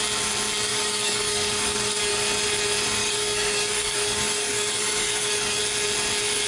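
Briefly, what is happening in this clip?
Dremel flex-shaft tool-post grinder running a 60-grit stone inside the bore of an ER32 collet chuck on a lathe, during a rough grinding pass. A steady high whine with many fixed tones over a hiss.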